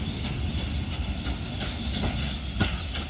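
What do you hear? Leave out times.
A train of railway coaches rolling past and away over the rails.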